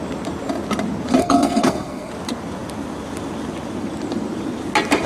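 Metal camp cookware clinking as a small frying pan is set down on a pot on a wire grill rack: a quick cluster of clanks with a short ring about a second in, and one more clank near the end.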